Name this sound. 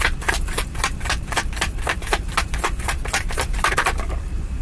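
playing cards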